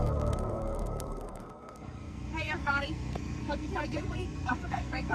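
Intro logo stinger: a deep boom fading away over about two seconds, then a woman talking over a steady low mechanical hum.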